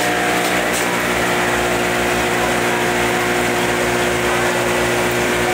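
Steady electrical hum of running aquarium equipment, several tones held at fixed pitches.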